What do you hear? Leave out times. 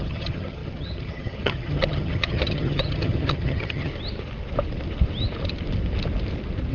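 Mountain bike riding over bumpy grass: a low rumble of tyres and wind on the microphone, swelling and fading, with frequent sharp clicks and rattles from the bike jolting over the ground.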